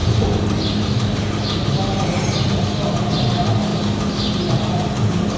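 Milking-machine pulsators on a rotary dairy platform hiss in a regular rhythm about once a second, over a steady low hum of the shed's running machinery.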